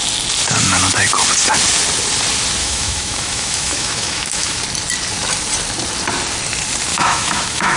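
Steady sizzle of food frying in a pan. A kitchen knife taps sharply on a cutting board a few times near the end as a vegetable is chopped.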